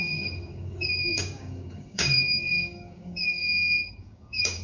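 Electric scooter's turn-signal beeper sounding a steady, high-pitched beep about once a second while the indicators flash, with a few sharp clicks between the beeps.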